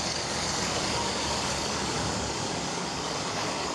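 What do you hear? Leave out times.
Diesel-electric locomotive hauling a Chu-Kuang express train through a station without stopping.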